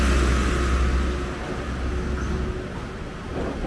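Engine rumble of a truck passing close by, loudest at the start and fading away over the first few seconds, leaving general street traffic noise.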